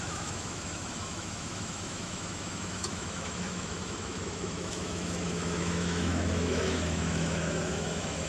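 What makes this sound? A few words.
road traffic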